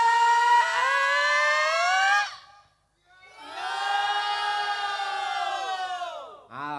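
Several voices, led by a female singer on a microphone, holding a long shouted 'yeah' call that rises in pitch and breaks off about two seconds in. After a brief silence, a second long call starts high and slides down, fading out near the end.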